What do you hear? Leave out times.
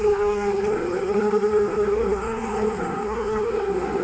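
ZMR250 quadcopter's brushless motors and propellers whining as heard from the onboard camera, several tones wavering and dipping together as the throttle changes.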